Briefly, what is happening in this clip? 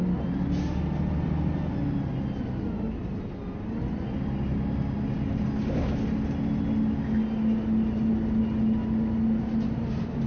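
Scania bus's diesel engine and driveline heard from inside the passenger saloon while driving.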